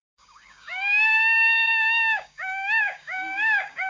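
A high animal call starts about a second in and is held steady for about a second and a half. It is followed by short calls that each rise and fall in pitch.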